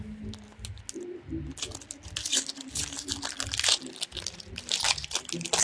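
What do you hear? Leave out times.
Clear plastic shrink wrap crinkling and tearing as it is stripped off a sealed trading card box, and the cardboard box being opened.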